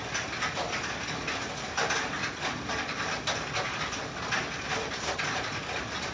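Rain and sleet hitting a tin roof: a steady patter of irregular ticks and taps, with one louder hit about two seconds in.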